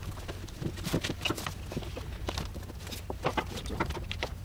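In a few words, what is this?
clamps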